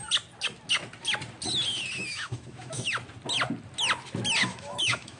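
English cream golden retriever puppies squeaking and whining in short high cries that fall in pitch, several times, over a steady patter of small clicks and taps about three a second.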